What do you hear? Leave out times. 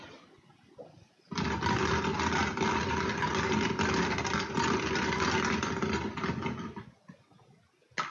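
Small plastic draw balls rattling and clattering against a glass bowl as they are poured in from a plastic bag and stirred by hand.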